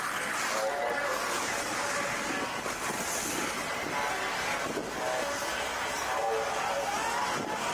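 Steady vehicle noise from cars around a parking lot, mixed with people talking.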